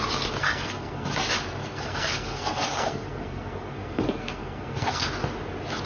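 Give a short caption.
Cardboard box flaps rustling and being handled, with hard plastic washing-machine stand cups clicking and knocking as they are taken out and set down on a hard tabletop.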